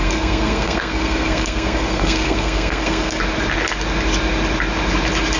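Toothbrush scrubbing a dog's teeth: wet squishing with scattered small clicks at uneven times, over a steady low hum.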